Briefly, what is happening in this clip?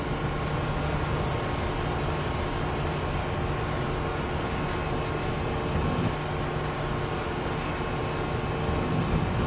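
Steady mechanical hum and whir of a vertical boat lift raising a water-ride boat up its tower.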